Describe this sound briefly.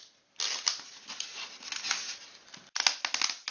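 Polystyrene foam packing box being handled and its lid pulled off: foam rubbing and scraping on foam in scratchy bursts.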